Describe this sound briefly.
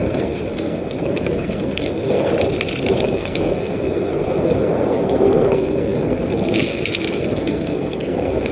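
Mountain bike rolling along a dirt singletrack, a steady rumble of tyres and riding noise.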